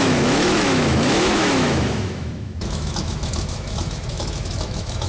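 Chevrolet C10 pickup's engine revved up and down in quick repeated blips for about three seconds, running a little rich. It then drops suddenly to a steady low idle as the truck creeps backward.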